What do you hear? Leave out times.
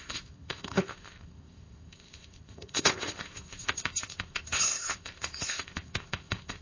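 Plastic fidget toys being handled and moved about on a paper board. A few single clicks come first.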